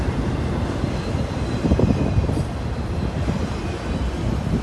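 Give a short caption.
Freight train cars rolling past at close range.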